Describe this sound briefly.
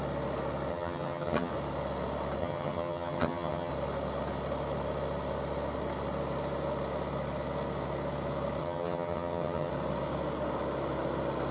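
Engine of a small remote-controlled auger drill rig running steadily.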